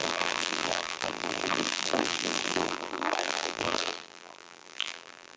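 A large cardboard shipping box dragged across a tabletop and lifted down, the cardboard scraping and rustling, ending in a sharp knock just before four seconds in.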